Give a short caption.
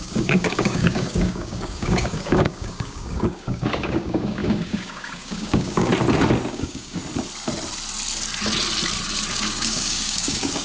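Tap water running into a stainless steel sink while a grimy plastic bucket and metal plumbing tools are rinsed and handled, with many knocks and clanks against the sink.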